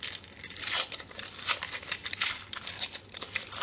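Thin foil wrapper being peeled and crinkled off a chocolate egg by hand: a dense, irregular run of crackles and tearing.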